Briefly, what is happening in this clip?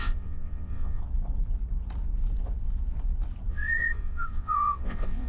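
Steady low rumble of a moving vehicle, heard from someone riding on its back, with scattered knocks and rattles.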